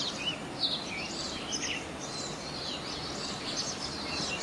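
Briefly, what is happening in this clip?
A dense chorus of many songbirds chirping and calling over a steady outdoor hiss.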